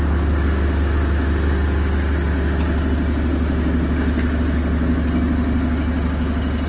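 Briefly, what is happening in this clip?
Clark forklift truck's engine idling steadily, a low continuous hum.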